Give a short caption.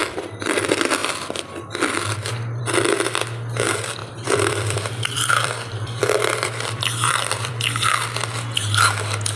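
Soft charcoal being bitten and chewed close to the microphone.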